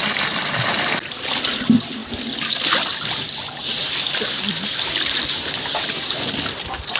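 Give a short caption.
Water sloshing and trickling as water spinach is rinsed by hand in a metal basin, with a few sharp knocks.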